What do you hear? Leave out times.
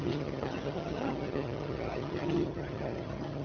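Rotary veneer peeling lathe running, its electric motors humming steadily while it peels a log into veneer sheet, with the rattle of the machine and a few sharp knocks.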